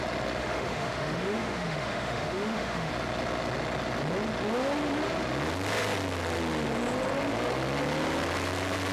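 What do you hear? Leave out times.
Dallara 392 Formula 3 car's Volkswagen four-cylinder racing engine idling.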